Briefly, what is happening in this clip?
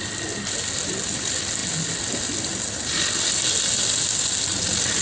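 Hot oil sizzling in a frying pan as dollops of semolina-and-milk batter fry into small fritters.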